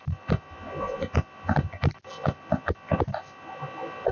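Stylus tapping and scratching on a tablet screen while words are handwritten: a quick, irregular series of light taps, over a faint steady electrical hum.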